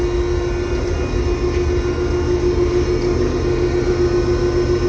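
Steady hum with a low rumble underneath from a powered-up 1988 Okamoto DX1632 surface grinder.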